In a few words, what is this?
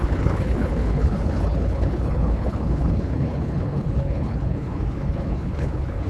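diesel engine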